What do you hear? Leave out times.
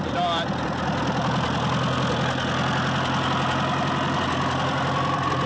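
Ford 8N tractor's four-cylinder flathead engine running steadily at idle, freshly started for the first time after years of sitting.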